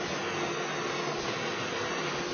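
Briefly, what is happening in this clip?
Kase Equipment 9-colour dry offset cup and pail printing machine running: a steady, even mechanical noise with a high hiss and a constant hum tone.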